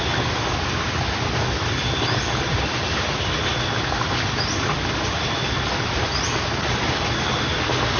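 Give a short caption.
Steady rushing outdoor background noise.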